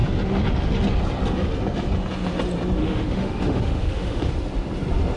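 A jet ski's engine droning steadily out on the water as it turns, under heavy wind buffeting on the microphone.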